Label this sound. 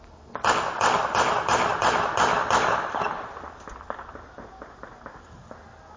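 bangs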